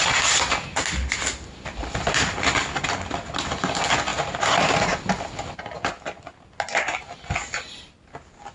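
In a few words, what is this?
plastic wrapper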